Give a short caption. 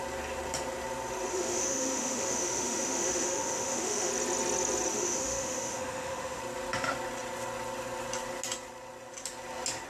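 Mini metal lathe switched on with a click.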